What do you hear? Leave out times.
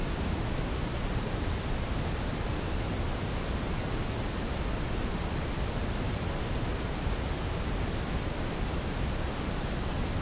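Pink noise.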